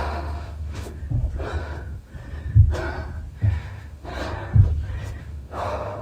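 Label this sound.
breathing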